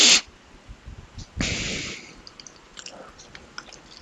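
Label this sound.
sniff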